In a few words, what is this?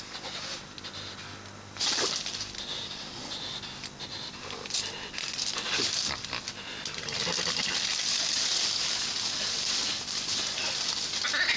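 badger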